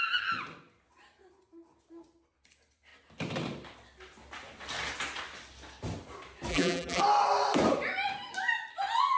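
Latex balloons bursting as thrown darts hit them: two sharp pops about a second apart near the middle, among scattered knocks, followed by excited shouting.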